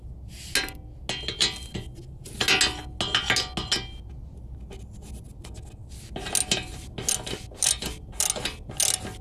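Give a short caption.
Hand ratchet clicking in repeated bursts as a socket turns bolts on a car's front steering knuckle.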